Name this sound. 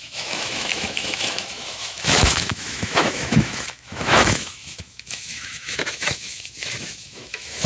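packaging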